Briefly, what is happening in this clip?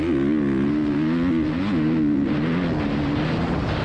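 Dirt bike engine being ridden hard over a motocross track.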